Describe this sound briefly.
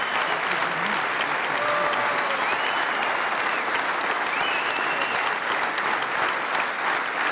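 A large audience clapping in a long, sustained ovation, dense and steady, with a few high held calls from the crowd rising above the clapping now and then.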